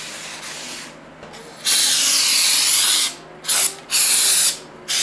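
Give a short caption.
Cardboard rustling as the box of a new brake rotor is opened and handled. Later come rubbing sounds and several hissing bursts from an aerosol can.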